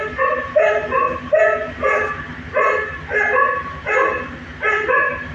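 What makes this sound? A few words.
dog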